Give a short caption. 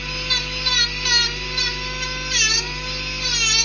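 Handheld rotary carving tool running at high speed. Its whine dips in pitch briefly, again and again, as the bit bites into the wood.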